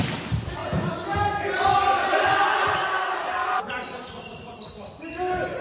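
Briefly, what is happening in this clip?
Volleyball being struck during a rally on a hardwood gym court.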